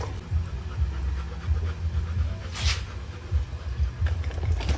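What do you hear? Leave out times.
German Shepherd dog panting, over a steady low rumble, with a few sharp clicks scattered through.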